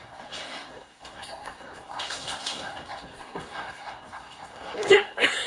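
A bulldog playing with a rabbit, whining and yipping. There is a noisy scuffle about two seconds in, then, loudest, a quick run of high whines that slide up and down in pitch about five seconds in.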